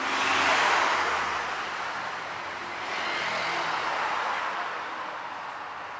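Road traffic passing in a city street: two swells of rushing vehicle noise, the first about a second in and the second around three to four seconds in, fading toward the end.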